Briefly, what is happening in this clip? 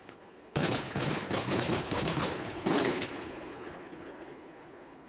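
Aerial firework shells bursting.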